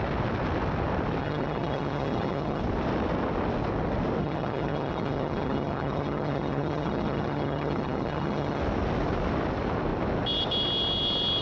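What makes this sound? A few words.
motorcycle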